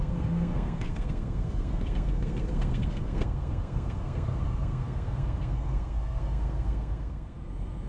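Freightliner Cascadia semi truck driving, heard from inside the cab: a steady low diesel engine drone mixed with road noise, easing off slightly near the end.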